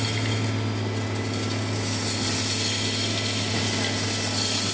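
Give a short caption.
Vacuum excavation truck running at full suction: a steady low engine and blower drone under a constant rush of air being drawn up the metal suction tube in the trench.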